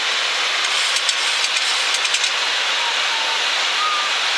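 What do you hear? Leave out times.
Steady rushing cockpit noise of a Boeing 737-800 in flight, descending on approach: airflow over the nose and windscreens mixed with the engines.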